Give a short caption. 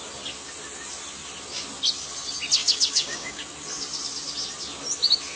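Forest insect chorus: a steady, high-pitched buzzing drone. Birds call over it with short chirps, quick rattling trills and one brief whistled note.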